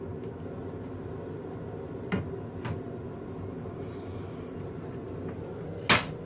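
A plastic toilet seat is handled and lowered, giving a couple of light knocks and then a sharp clack about five and a half seconds in as it comes down onto the stainless-steel bowl. A steady hum from the M7 railcar runs underneath.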